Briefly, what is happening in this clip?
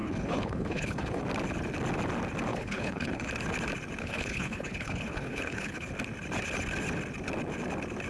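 Wind buffeting the microphone of a small camera rig hanging from a kite in flight: loud, continuous low noise that swells and dips, with a faint steady high whine behind it.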